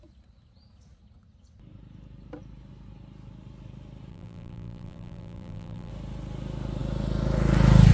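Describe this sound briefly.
A sharp click.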